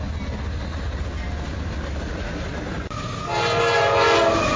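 CSX diesel freight locomotives running with a steady low engine rumble. About three and a half seconds in, a locomotive's air horn sounds loudly for about a second as a chord of several tones, then trails off fainter with its pitch falling slightly as it passes.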